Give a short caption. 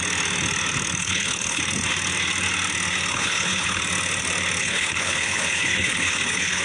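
Steady idling sound of a tractor engine, as played with toy tractors.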